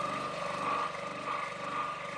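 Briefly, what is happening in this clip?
Electric fret saw (scroll saw) with a pin-end blade running and cutting through MDF: a steady mechanical buzz with the blade's rapid even strokes underneath.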